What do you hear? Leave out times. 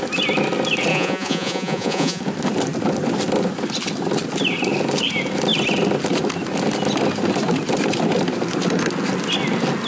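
Hard plastic wheels of a red toy wagon rolling over rough asphalt: a continuous rumble with a dense rattling patter.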